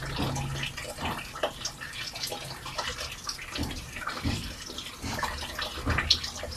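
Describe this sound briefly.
Rain, with rainwater dripping and splashing in irregular drops.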